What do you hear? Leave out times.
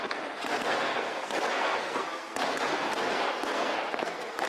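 Aerial fireworks going off in a rapid, continuous run of bangs with crackling between them.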